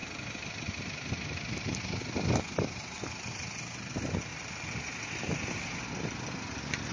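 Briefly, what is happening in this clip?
BMW 320d four-cylinder diesel engine idling steadily, with irregular thumps of wind or handling on the microphone.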